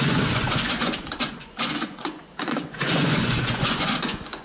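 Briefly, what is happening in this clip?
Recoil pull-starter of a 1980 Yamaha Enticer 300 two-stroke twin snowmobile engine yanked repeatedly.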